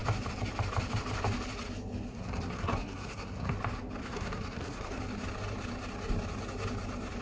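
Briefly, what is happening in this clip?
Soap-impregnated steel-wool pad (Svint) scrubbing rust off a straight razor blade in quick short back-and-forth strokes.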